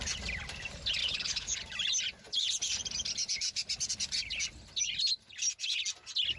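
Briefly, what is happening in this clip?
Budgerigars chirping and chattering in quick, high twitters that break off abruptly a few times and resume.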